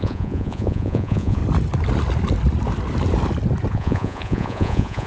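Wind rumbling on the microphone over water sloshing and splashing, as legs and a standard poodle wade through shallow sea water.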